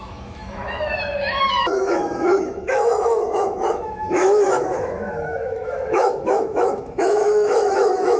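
Several kennelled dogs barking and yipping, with long wavering cries between the barks.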